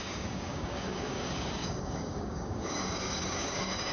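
Passenger train's wheels squealing as it runs over curved track and points: several steady high-pitched squeal tones over a rumble of wheels and engine, growing louder toward the end.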